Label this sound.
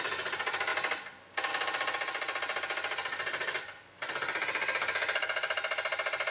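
hydraulic breaker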